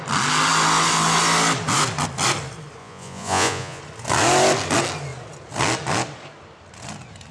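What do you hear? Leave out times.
Modified off-road race trucks' engines revving hard, the pitch climbing and dropping over and over with sudden surges of full throttle and short lulls as the throttle is let off.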